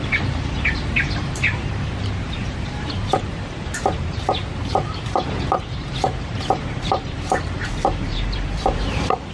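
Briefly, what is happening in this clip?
Steel cleaver slicing shallots on a wooden chopping board.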